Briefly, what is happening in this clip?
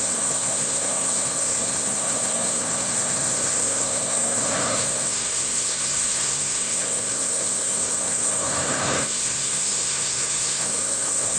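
Torchmate CNC plasma cutter at work: a loud, steady hiss from the torch.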